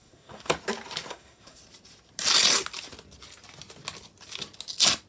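Panini sticker packet being torn open: a loud rip a little under halfway through, with crinkling of the wrapper before and after and a short sharp crackle near the end.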